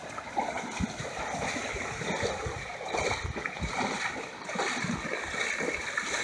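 Horses wading through a shallow pond, their legs splashing and sloshing the water in an uneven run of faint splashes.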